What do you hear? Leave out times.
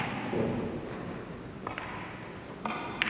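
Large billiard hall ambience: scattered knocks and thuds with short ringing clacks of carom balls and cues from nearby tables, over a murmur of voices.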